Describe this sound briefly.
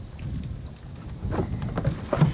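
Plastic bucket and basket of a Lavario portable clothes washer knocking and scraping as wet laundry is handled.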